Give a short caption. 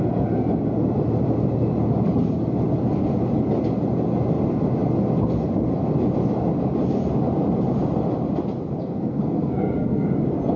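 Moka Railway diesel railcar running along the line, heard from inside the passenger cabin: a steady rumble of engine and wheels on the rails.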